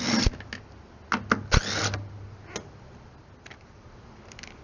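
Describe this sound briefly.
Irregular metal clinks, knocks and rattles of tools and fittings as the bolted cover plate of an excavator's hydraulic oil tank is unscrewed and handled.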